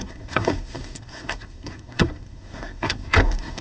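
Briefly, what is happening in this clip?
Irregular clicks, taps and clinks of a Phillips screwdriver and small hand tools working screws out of a car's plastic dashboard trim, with a few louder knocks.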